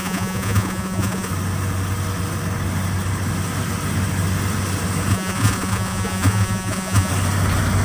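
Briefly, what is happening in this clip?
Kubota rice combine harvester running steadily as it cuts and threshes rice: a constant low diesel engine hum with the whir of the threshing machinery over it.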